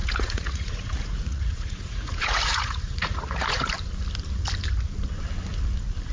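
Water splashing and sloshing as a person wades chest-deep and pushes a plastic basket through water and weeds, with a couple of louder splashes in the middle.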